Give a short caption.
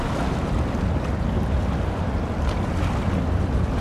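Steady rush of water from a passing general cargo ship's bow wave and wake, with wind buffeting the microphone.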